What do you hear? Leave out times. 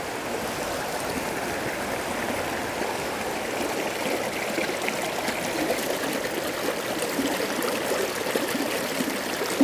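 River rapids rushing steadily over rocks.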